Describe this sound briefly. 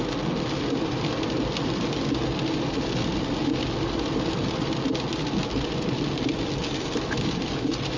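Inside a car driving through heavy rain: a steady wash of rain and wet-road tyre noise.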